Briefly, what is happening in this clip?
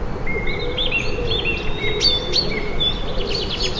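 Small birds chirping and trilling in woodland, many short quick calls overlapping over a faint outdoor background.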